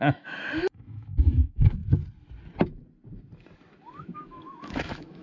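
A woman laughing, then low bumps and a click of handling noise, then a few short whistled notes near the end, one rising in pitch.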